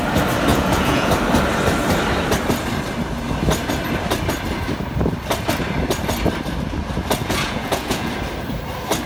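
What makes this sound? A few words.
passenger train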